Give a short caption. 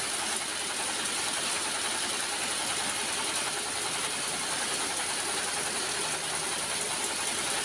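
Horizontal single-cylinder diesel engine running steadily under load, driving a sawmill band saw while a log is fed through the blade.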